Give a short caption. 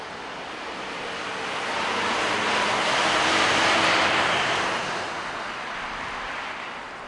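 Cars passing on the road, their tyre noise swelling and fading several times, with the loudest pass late on.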